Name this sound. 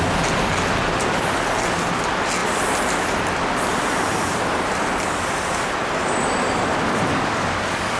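traffic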